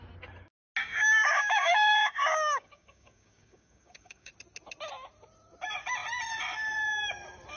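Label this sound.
rooster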